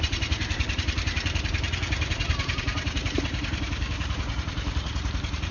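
Massey Ferguson 375 tractor's diesel engine running steadily, with a rapid, even beat.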